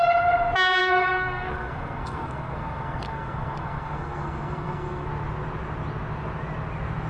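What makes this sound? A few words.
diesel locomotive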